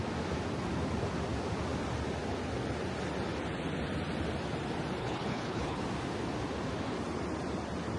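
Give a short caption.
Pacific Ocean surf washing onto the beach below, a steady rushing of waves, with wind blowing over the microphone.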